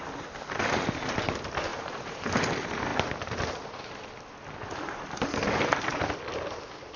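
Mountain bike tyres skidding and crunching over loose dry dirt and rock, in three surges with scattered clicks and clatter.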